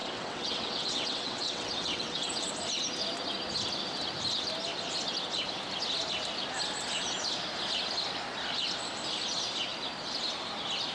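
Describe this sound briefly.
Birds chirping and twittering continuously in a dense outdoor chorus.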